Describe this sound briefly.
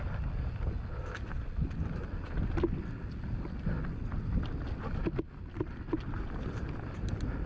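Mountain bike riding a dirt trail strewn with dry leaves: wind rumbling on the camera microphone over the tyre noise, with frequent short clicks and rattles from the bike.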